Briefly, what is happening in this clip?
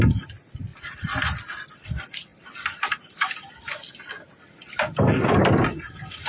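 Seawater splashing and dripping as a fishing net is hauled into a small boat.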